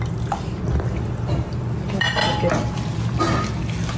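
Stainless-steel cookware clinking: one sharp, ringing metallic clink about halfway through, then a few softer knocks, over a steady low hum.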